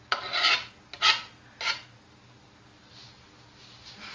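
Knife blade scraping across a wooden cutting board, pushing mashed garlic off into a dish: three short rasping scrapes in the first two seconds, then a couple of faint scrapes near the end.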